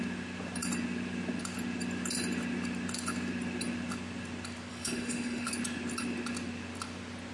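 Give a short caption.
Light metallic clicks and clinks, scattered and irregular, as the brass gas-hose fitting is threaded and tightened onto the regulator's fitting. A steady low hum runs underneath.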